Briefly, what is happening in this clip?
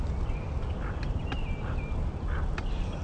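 Hooded merganser ducklings peeping.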